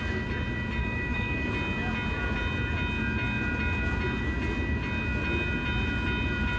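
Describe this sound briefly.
Union Pacific rock train's hopper cars rolling slowly over a grade crossing, a steady low rumble.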